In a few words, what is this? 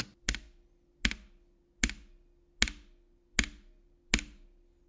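mechanical keyboard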